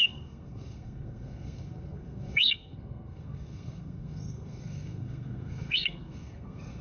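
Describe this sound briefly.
Red-whiskered bulbul singing short, loud, clear phrases.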